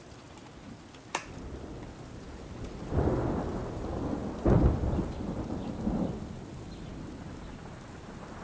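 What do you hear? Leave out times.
Steady rain with rolling thunder.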